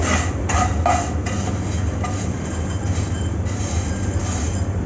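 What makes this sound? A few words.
spatula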